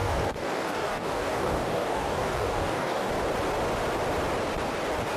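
Steady FM receiver hiss from an Icom ID-5100 transceiver's speaker, with the squelch open on the AO-27 satellite's 436.800 MHz downlink and no voice coming through, with two brief dips about half a second and a second in.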